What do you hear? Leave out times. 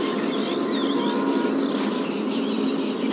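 Steady background noise with faint bird chirps and a few light clicks.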